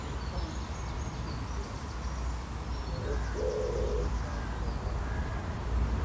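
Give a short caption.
Garden birdsong.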